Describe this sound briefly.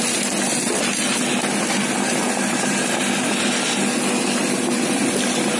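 Marinated chicken drumsticks sizzling on a hot gas grill: a steady, even hiss with a faint low hum underneath.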